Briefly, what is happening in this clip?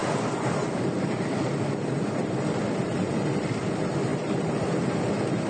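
Steady engine and road noise inside a truck cab while cruising on an open highway.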